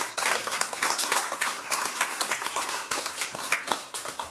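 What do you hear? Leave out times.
Audience applauding in a meeting room.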